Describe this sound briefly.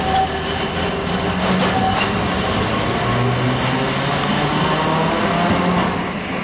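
Streetcar running along street track toward and past the listener, growing louder as it nears, with clicks of the wheels over rail joints.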